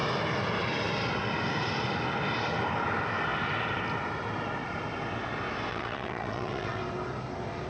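Black Horse Viper XL RC jet's 100 mm WeMoTec Midi EVO electric ducted fan, driven by a HET Typhoon motor, whining in flight overhead. The many-toned whine bends and sweeps in pitch and slowly fades as the jet moves off.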